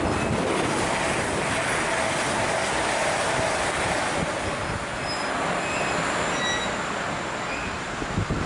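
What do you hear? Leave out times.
A non-stopping train passing through the station at speed: a steady rush of wheel and rail noise and air.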